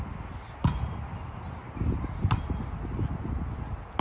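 A volleyball being struck by players' hands and forearms during a rally: four sharp slaps, the loudest about half a second in, another in the middle, and two in quick succession near the end.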